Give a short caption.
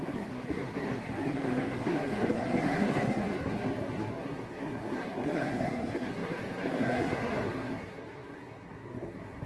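Indian Railways superfast express train running through the station at speed. Its locomotive horn gives one long steady blast.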